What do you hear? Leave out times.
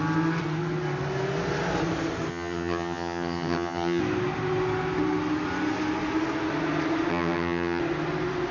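An engine running, its pitch sweeping up and down again and again.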